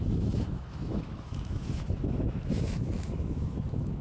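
Dry cut wheat straw and stubble rustling and crackling irregularly under footsteps and a hand reaching into the swath, over a steady low rumble.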